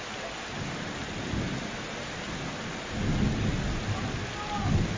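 Heavy rain falling on concrete ground and steps, a steady hiss. Deep low rumbles swell in about half a second in and grow louder from about two and a half seconds in, peaking again near the end.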